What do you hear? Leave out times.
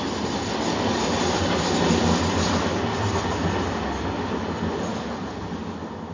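A tram passes by on the street track, its wheels rumbling on the rails.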